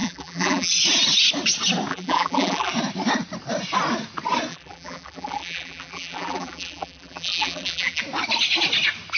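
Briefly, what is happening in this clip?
Macaque monkeys fighting over food: short grunting calls throughout, broken by several loud bouts of shrill screaming.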